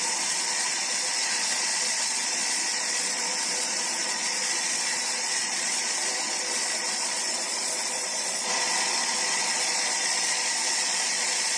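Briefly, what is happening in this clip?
Sawmill band saw running steadily, its blade ripping wooden planks as they are fed along the table; a continuous loud machine noise with a high hiss.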